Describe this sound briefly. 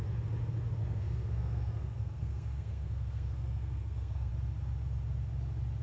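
Low, steady rumble of the 47 m Heesen motor yacht Sirocco's engines as she backs stern-first into her berth.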